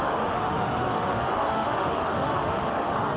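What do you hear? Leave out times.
Steady rush of airflow over a keychain camera mounted on the wing of an Easy Glider Pro RC glider in flight, a constant even hiss with no distinct motor tone.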